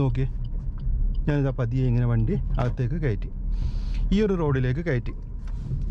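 A man talking over the steady low hum of a Suzuki car's engine and tyres, heard inside the cabin while it drives slowly.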